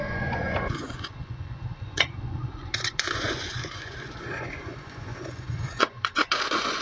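Stick (MMA) welding arc from a Miltec MMA-300G inverter welder on a test weld after its IGBTs were replaced. The electrode is struck with sharp pops, and the arc crackles and hisses in two runs, one about three seconds in and one near the end.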